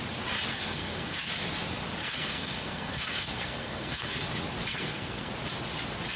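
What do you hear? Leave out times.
Trampoline being bounced on at a distance.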